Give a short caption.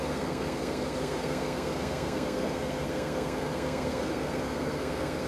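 Grain auger unloading wheat from a hopper-bottom truck trailer: a steady, constant machine drone with a held low hum, along with the rush of grain pouring out through the trailer's bottom gate.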